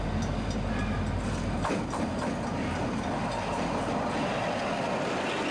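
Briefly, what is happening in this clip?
V/Line diesel locomotive passing close by at speed.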